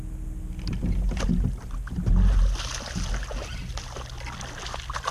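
A hooked bass thrashing and splashing at the surface beside the reeds as it is reeled in, with irregular knocks and a heavy thump about two seconds in. A steady low hum cuts out about half a second in.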